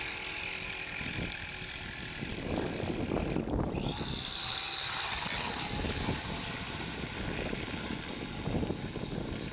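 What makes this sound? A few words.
RC boat motor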